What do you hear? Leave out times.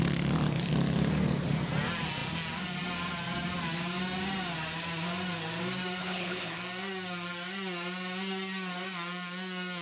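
Enduro dirt bike engines revving hard on a forest climb, their pitch rising and falling with the throttle.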